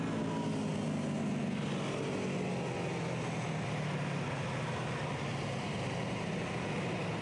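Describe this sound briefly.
Aprilia RSV4 RF's V4 engine pulling away and accelerating through the gears, its pitch rising and falling, with wind rushing past.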